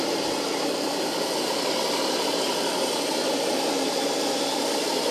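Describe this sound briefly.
RC model tanks running, their sound units playing a steady simulated tank-engine drone that steps up and down in pitch a few times.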